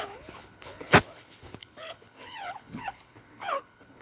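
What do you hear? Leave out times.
Newborn beagle puppies whimpering and squeaking over and over while nursing, in short wavering high-pitched cries.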